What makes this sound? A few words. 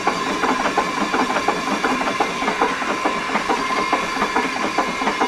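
crane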